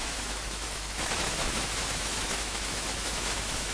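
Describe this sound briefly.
Steady hiss with a low hum underneath, no distinct events: the background noise of a voice-over microphone while nobody speaks.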